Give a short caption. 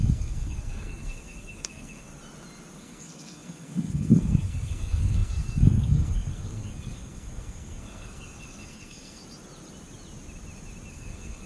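Outdoor lakeside ambience.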